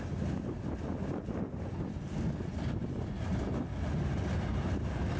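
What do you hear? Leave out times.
Freight train's covered hopper and tank cars rolling past, their steel wheels rumbling and clicking over the rails.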